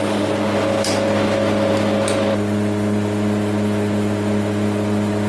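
Steady electrical hum, a low drone with even overtones, from a prototype whole-body MRI scanner's large electromagnets switched on and running. A hiss over it drops away about two seconds in, with two faint clicks before that.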